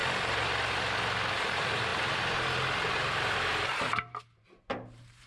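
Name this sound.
power tool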